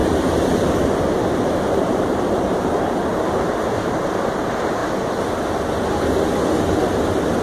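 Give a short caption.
Distant roar of an Atlas V rocket climbing after launch.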